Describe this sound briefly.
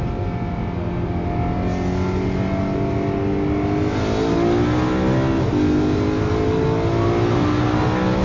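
BMW E92 M3's naturally aspirated 4.0-litre V8, heard from inside the cabin while driving, its pitch rising and falling several times as the car accelerates and eases off, over steady road and tyre noise.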